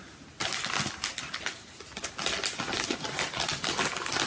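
Crinkling and rustling of crinkly material being handled, a dense run of irregular crackles that starts about half a second in.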